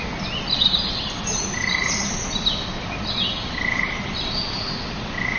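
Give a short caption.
Frog calls in a chorus.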